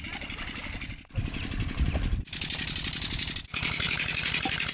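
An engine running with a fast, even chugging, chopped by several abrupt cuts. A loud hiss of rushing water lies over it in the middle stretch.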